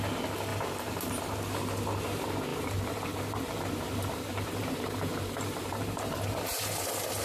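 Lentil vadas deep-frying in hot oil: a steady bubbling sizzle with small crackles. Near the end the sizzle turns suddenly louder.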